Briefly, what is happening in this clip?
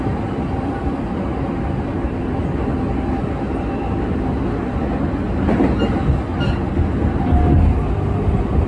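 Electric commuter train running, heard from inside the passenger car: a steady rumble of wheels and running gear on the track.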